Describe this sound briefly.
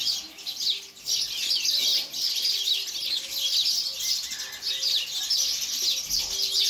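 A colony of house sparrows chirping continuously, many birds calling over one another.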